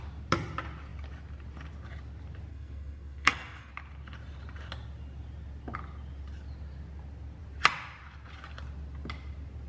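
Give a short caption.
Kitchen handling sounds: irregular sharp clicks and knocks of a metal spoon and a plastic tub as butter is scooped from its foil wrapper, over a steady low hum.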